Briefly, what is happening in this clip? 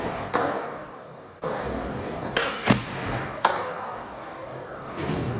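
Skateboard wheels rolling on a concrete floor, broken by repeated sharp clacks of the board popping and landing, and the trucks grinding along the metal-edged edge of a ledge.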